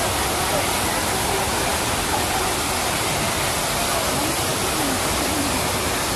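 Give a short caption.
Steady rush of water falling from the top of a pool wall into shallow water, with voices chattering faintly over it.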